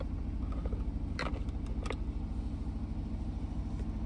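Aston Martin DB11's engine idling steadily, heard from inside the cabin. Two sharp clicks come about one and a half seconds in and again half a second later.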